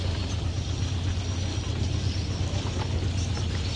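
A boat engine idling, a steady low drone.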